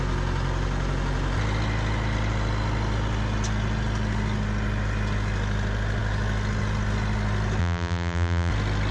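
Compact tractor's diesel engine running steadily, its engine speed stepping up slightly about one and a half seconds in and then holding.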